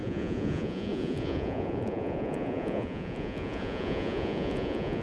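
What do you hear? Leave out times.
Wind rushing over an action camera's microphone on a tandem paraglider in flight.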